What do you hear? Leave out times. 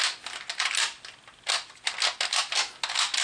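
Rubik's cube being turned rapidly in one hand: fast, uneven clacking of the plastic layers, in runs with brief pauses.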